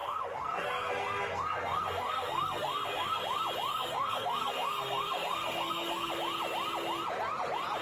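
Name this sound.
siren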